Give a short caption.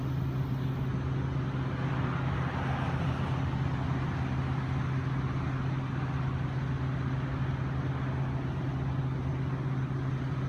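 A motor running steadily, a constant low hum with no change in pitch or level.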